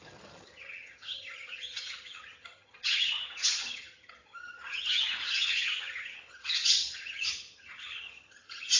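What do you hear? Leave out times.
Budgerigars chattering, a busy mix of warbling and sharp squawking calls.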